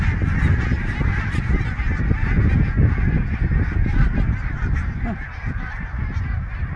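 A large flock of geese flying overhead, many birds honking at once in a continuous, overlapping chorus that thins slightly near the end.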